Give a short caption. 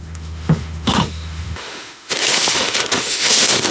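Plastic packaging crinkling and rustling, with irregular knocks and scrapes as food packs, jars and cooking gear are handled in and out of hard plastic storage totes.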